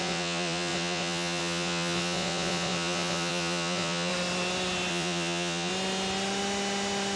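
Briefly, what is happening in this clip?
Stihl MS 261 C-M two-stroke chainsaw revving to full throttle and bucking through a thick log, running steadily under load. Its pitch dips a few times as the engine stutters in the cut.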